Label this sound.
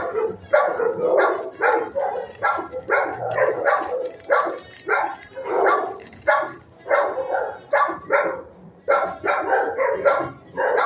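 dogs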